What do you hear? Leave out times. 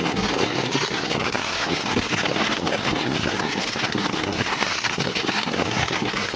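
Many firecrackers going off at once: a dense, unbroken crackle of countless small bangs at a steady loud level.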